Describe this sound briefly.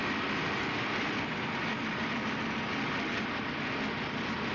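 Preet 6549 4WD tractor's diesel engine running steadily under load, driving a paddy-husking rice mill.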